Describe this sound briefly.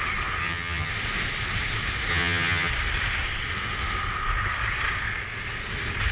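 Wind rushing over the microphone together with skis hissing and scraping on hard-packed groomed snow during a downhill run.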